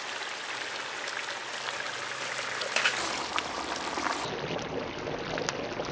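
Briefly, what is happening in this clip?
Masala gravy bubbling and sizzling in a large kadai.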